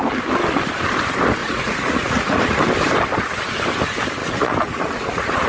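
Strong wind buffeting the microphone in uneven gusts over the wash of high waves around a small fishing boat in rough seas.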